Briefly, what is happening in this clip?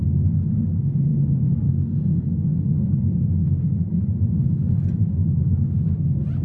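Rolling sound of an ICE 1 high-speed train heard inside a passenger coach: a steady, even low rumble of the wheels running on the rails, with a few faint ticks.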